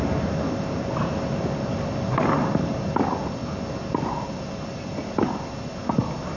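Tennis rally: racquets striking the ball back and forth, a string of sharp hits roughly once a second.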